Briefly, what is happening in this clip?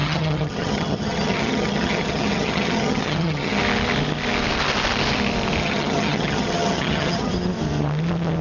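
DJI Phantom 2 quadcopter's four electric motors and propellers buzzing in flight, recorded close up from the camera slung beneath it.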